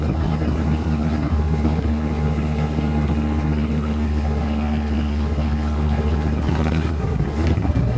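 1978 Harley-Davidson Shovelhead V-twin engine running steadily under way as the chopper cruises, its firing pulses even, breathing through a freshly fitted air cleaner that is working well. A couple of brief rushes of noise come near the end.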